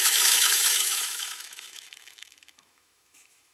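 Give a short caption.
Automatic tripod corn feeder firing in test mode.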